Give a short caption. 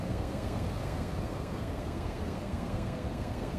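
Floodwater pouring through opened dam spillway gates and churning below them: a steady, deep roar of turbulent water. The gates are open to lower the reservoir after heavy rain.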